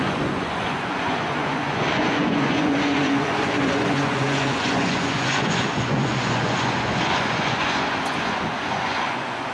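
Dornier 328's Pratt & Whitney Canada PW119 turboprops on landing approach with the gear down: a steady propeller drone with low humming tones, loudest about two to three seconds in and then slowly easing.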